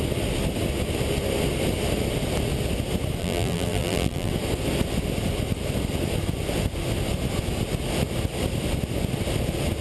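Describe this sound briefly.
Single-engine light aircraft's piston engine and propeller droning steadily, heard from inside the cockpit.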